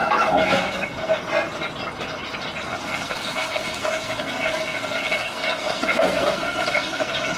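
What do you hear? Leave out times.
Metal utensils clinking and scraping against a saucepan and a stainless steel bowl, with a few sharper knocks.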